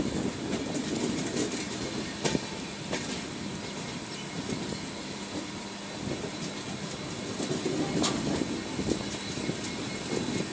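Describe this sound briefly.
Indian Railways passenger coach running along the track, heard from the doorway of the moving train: a steady rumble of wheels on rail with irregular clacks as they pass over rail joints.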